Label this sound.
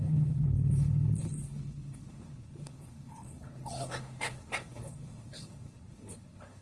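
dog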